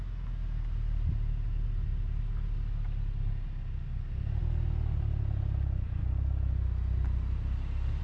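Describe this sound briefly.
Stock exhaust of a 2022 Mk8 Volkswagen GTI, its 2.0-litre turbo four idling with a low, steady hum close to the tailpipes.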